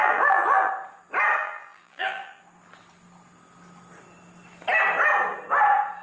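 Beagle puppy barking: three barks, the first drawn out for about a second, then after a pause another three near the end. They are demand barks for more food.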